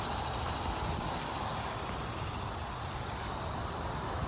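Insects trilling steadily at a high pitch, over a low rumble.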